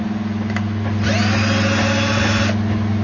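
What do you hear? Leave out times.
Cordless drill-driver backing out the screws of an LED TV's back cover.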